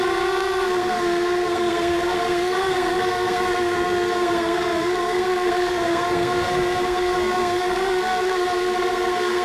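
Steady high-pitched whine of a small electric motor driving the FPV craft, one pitch with overtones holding nearly level, dipping slightly about four and a half seconds in.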